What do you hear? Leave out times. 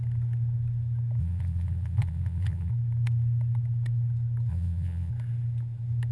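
Passenger ferry's engines running with a steady low drone, with scattered light ticks over it.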